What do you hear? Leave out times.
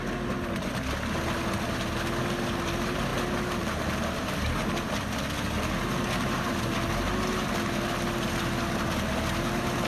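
Sherp amphibious ATV's diesel engine running steadily with a whining tone whose pitch repeatedly dips and recovers as the throttle and load change while the vehicle pushes through broken lake ice. A few sharp cracks stand out.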